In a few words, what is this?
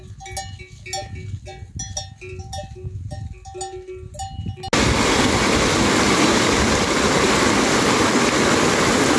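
animal bell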